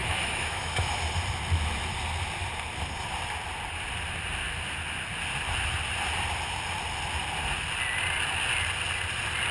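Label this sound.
wind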